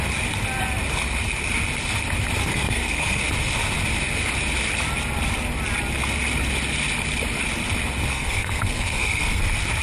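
Steady rush of water and wind at the bow of a moving boat as it cuts through the sea, with a low rumble underneath and a few faint ticks.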